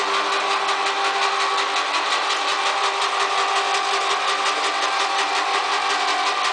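Wall-plastering machine's electric drive and gearing running: a steady mechanical hum with several held tones and a fast, even ticking throughout.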